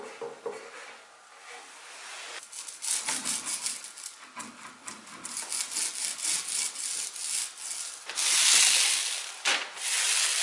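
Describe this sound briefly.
Hand work on wood.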